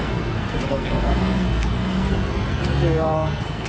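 Steady road traffic noise with a continuous low rumble, under men's voices talking; a short stretch of speech comes about three seconds in.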